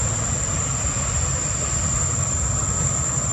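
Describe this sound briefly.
Steady high-pitched trill of an insect chorus over a low, even rumble.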